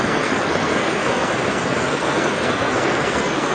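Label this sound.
water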